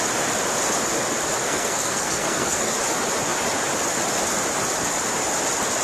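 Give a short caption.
Heavy hail falling with rain.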